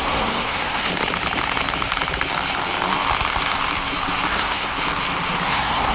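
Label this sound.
insects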